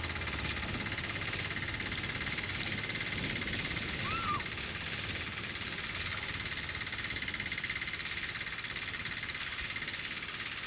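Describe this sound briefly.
Outrigger boat's engine running with rushing wind and water noise.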